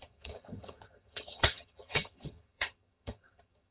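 A clear plastic blister pack on an action-figure card crinkling and clicking as it is handled and turned over: a run of irregular crackles and clicks, the sharpest about one and a half seconds in, with a dull knock soon after, dying away after about three seconds.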